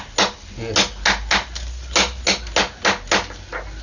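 A hand stone pounding a strip of carrizo (giant cane) against a stone anvil: a steady run of sharp knocks, about three a second. The strokes crush and flatten the cane so it can be worked for basket weaving.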